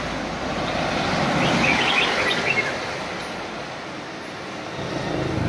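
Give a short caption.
Caged red-whiskered bulbuls singing in short, separate chirping phrases.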